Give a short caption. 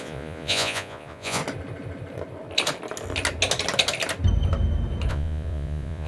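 1980 Williams Alien Poker pinball machine in play.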